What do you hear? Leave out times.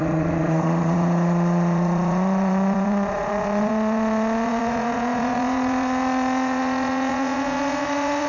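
VW Corrado VR6 exhaust heard right at the tailpipe under hard acceleration. The engine note climbs steadily through the revs in long runs and drops sharply at each gear change, several times.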